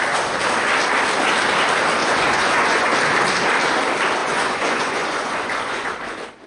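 Audience applause, starting suddenly and dying away about six seconds in.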